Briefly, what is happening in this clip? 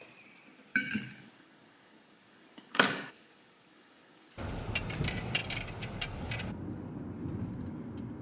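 Stainless steel straw clinking and scraping inside an insulated tumbler as a drink is stirred, in a handful of separate sharp knocks.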